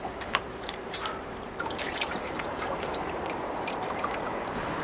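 Water dripping and trickling off an outboard motor's leg and propeller as the motor is tilted up out of the water, with a few light clicks in the first second.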